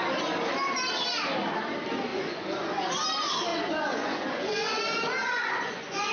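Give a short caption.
Small children's high-pitched voices speaking into microphones, with more children's chatter mixed in, heard in a large hall.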